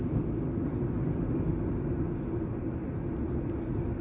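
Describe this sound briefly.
Steady engine and road rumble of a car driving in traffic, heard from inside the cabin.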